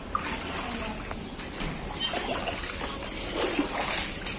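Floodwater trickling and lapping softly against submerged concrete steps, with faint voices in the background.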